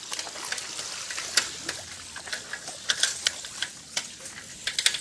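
Floodwater splashing and trickling, with irregular sharp clicks and knocks a few times a second.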